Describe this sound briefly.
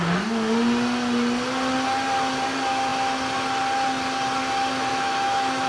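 Countertop blender blending a sauce.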